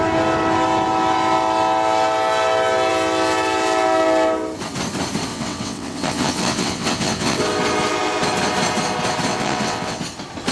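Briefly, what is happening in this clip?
Norfolk Southern freight diesel locomotives sounding a multi-tone air horn in separate blasts while approaching a grade crossing.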